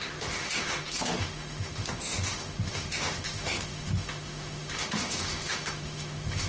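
Light scrapes and scattered clicks of a chestnut wood lath being trimmed and handled for a basket, over a steady low hum.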